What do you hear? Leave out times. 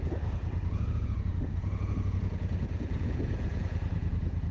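Honda Africa Twin's parallel-twin engine running with a steady low throb as the bike rolls slowly over a dirt track.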